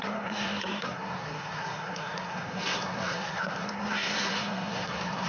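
A steel T-post being rocked against a 2x4 lever with a metal plate clipped onto it: a few sharp clicks and some rustling over a steady low hum. The post is not budging; it is set too deep for the lever to lift it.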